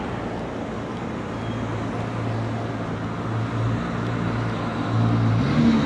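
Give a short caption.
City street traffic noise.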